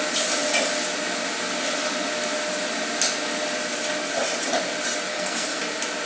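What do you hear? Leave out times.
Sweet and sour pork sizzling in a steaming wok over a gas burner, with a metal ladle stirring and scraping against the wok.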